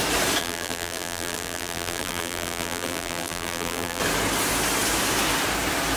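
Computer-controlled quilting machine running at speed: a steady mechanical hum under a constant hiss of machinery noise.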